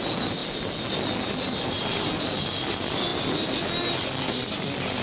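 Steady, dense rushing noise with a constant high whistle running through it.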